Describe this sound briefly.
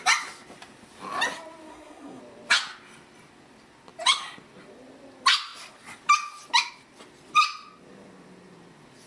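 Pug barking repeatedly at a cat, a string of short, sharp barks at irregular intervals.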